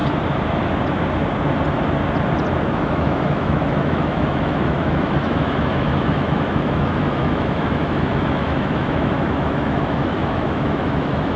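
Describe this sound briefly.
Steady outdoor rumble and hiss of harbour ambience, with no single event standing out.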